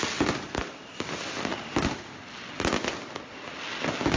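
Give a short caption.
Fireworks going off in a dense, unbroken series of bangs, with aerial shells bursting and crackling overhead.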